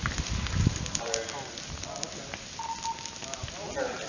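Burning dry leaf litter and twigs on a forest floor, crackling and popping in many short, sharp snaps over a soft hiss. A low rumble runs through the first second.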